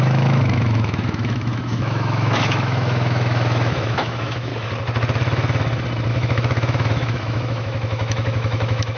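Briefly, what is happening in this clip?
Thunder rumbling and dying away.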